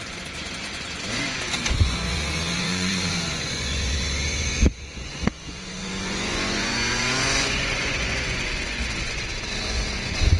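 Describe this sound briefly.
Rotax DD2 kart's 125cc two-stroke single-cylinder engine, heard onboard.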